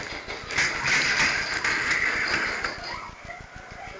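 A plastic toy train being grabbed and moved by hand, with sharp clicks and clatter in the first second, then a steady noise for about a second and a half that dies away.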